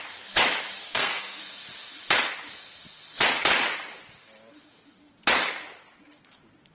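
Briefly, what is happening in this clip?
Weco 20-cracker Chinese firecracker chain going off.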